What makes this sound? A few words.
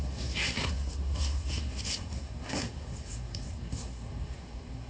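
stickers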